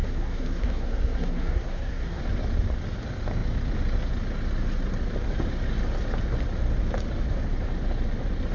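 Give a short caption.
Four-wheel drive moving slowly over a rough dirt track: a steady low rumble of engine and tyres.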